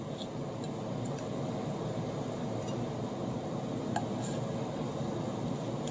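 Steady low background noise with a few light clicks and taps as mushroom slices are spooned onto a steak sandwich on a glass plate.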